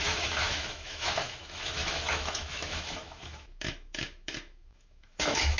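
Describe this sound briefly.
Crinkly snack bags being handled and crisps and cheese puffs tumbling into a plastic serving tray, a dense crackle with many clicks and clatters.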